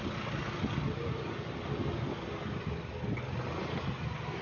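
Motorcycle running steadily on the move, its engine hum mixed with wind and road noise.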